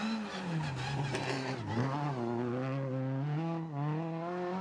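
Rally car engine at high revs through a bend. The revs drop about half a second in, then rise and fall several times as the car accelerates away.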